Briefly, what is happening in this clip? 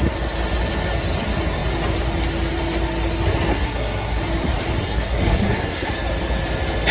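Concrete mixer truck's diesel engine running steadily, its drum turning, a low, even rumble.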